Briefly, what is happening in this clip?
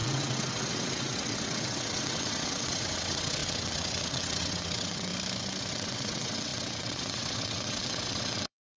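Steady hum of a running engine over a broad noisy rush, the site's own recorded sound.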